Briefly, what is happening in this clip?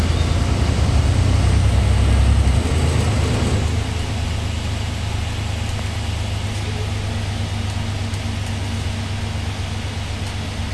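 Cabin sound of a VDL Citea SLE-120 city bus under way: its DAF PR183S diesel engine drones low under tyre and road noise.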